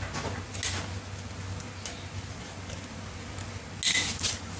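Metal parts of a vintage Miller Falls hand drill clicking and clinking as its crank arm is worked loose and lifted off: a sharp click about a second in, a lighter one at two seconds, and a quick run of clinks about four seconds in, the loudest.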